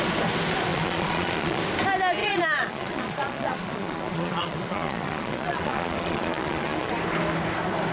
Aly., Ln., Tonghua St., Da’an Dist., Taipei City - Walking in the night market
Walking in a small alley, There are nearby temple festivals, Walking in the night market, Many vendors and snacks
Sony Hi-MD MZ-RH1 + Sony ECM-MS907